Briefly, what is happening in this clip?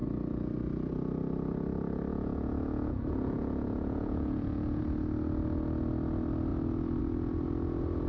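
Single-cylinder dual-sport motorcycle engine under way.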